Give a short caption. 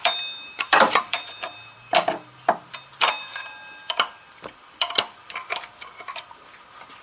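Hand tools and metal parts clicking, clinking and knocking irregularly while working around a car's engine.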